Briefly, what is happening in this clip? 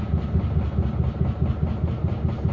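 Samsung WW90T684DLHS7 front-loading washing machine drum spinning.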